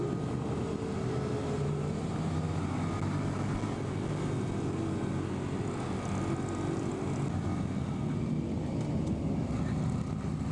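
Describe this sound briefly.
Motorcycle engines running on the move.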